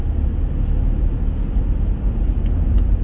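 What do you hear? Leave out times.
Road noise inside a moving car: a steady low rumble of tyres and engine.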